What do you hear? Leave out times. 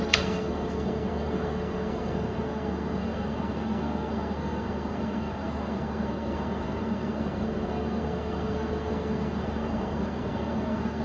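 A small motor running with a steady hum and hiss.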